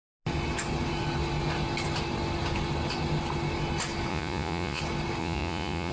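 Steady machine hum with a few fixed tones, with scattered faint clicks and a short rustle near the end.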